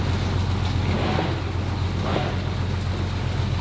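Trawler's engine idling with a steady low hum, under a rushing wash of water churning alongside the hull.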